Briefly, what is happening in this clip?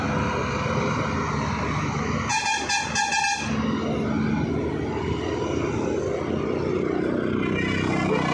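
Vehicle engines and tyre noise on a winding mountain road, heard from inside a following car.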